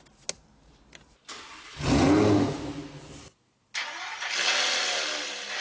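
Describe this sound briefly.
Recorded sports-car engine sound played as the phone's boot-up sound.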